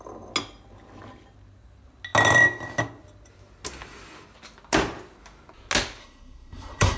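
Glass jar and ceramic bowl clinking and clattering as canned peas are tipped into the bowl, with a loud clink that rings briefly about two seconds in. This is followed by four sharp knocks of things set down on a wooden table and counter, about a second apart, the last one a heavier thud.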